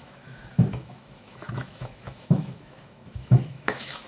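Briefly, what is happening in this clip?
Cardboard-and-clear-plastic toy box being handled and opened on a table: a series of scattered knocks and bumps.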